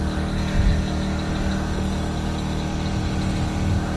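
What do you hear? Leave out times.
A motor on the boat runs steadily with an even low drone.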